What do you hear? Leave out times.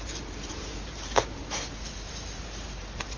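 Hand stitching through paper with an embroidery needle: faint scattered clicks as the needle pokes through the paper and soft rustles as the thread is pulled and the paper handled.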